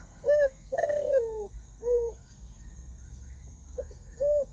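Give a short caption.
Spotted doves (tekukur) cooing.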